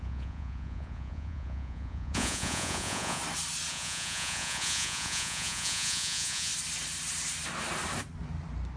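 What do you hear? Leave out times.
A 3500 PSI pressure washer jet blasting an old foam Croc shoe on concrete and cutting it in half.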